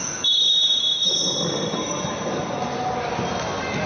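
Indoor basketball game: a ball bouncing on the hardwood court and short high squeaks from sneakers, with players' voices calling out in the hall.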